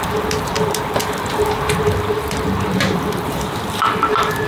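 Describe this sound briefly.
Meat broth boiling hard in a large pot, with bubbles popping in many small irregular clicks while a wooden spoon skims off the foam.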